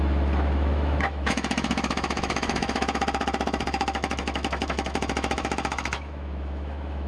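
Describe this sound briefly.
GB GBM180L hydraulic breaker on an excavator hammering its chisel into a concrete slab.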